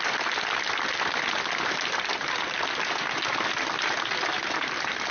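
A large crowd applauding: dense, steady clapping that thins slightly toward the end.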